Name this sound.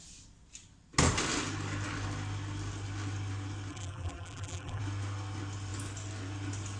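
juicer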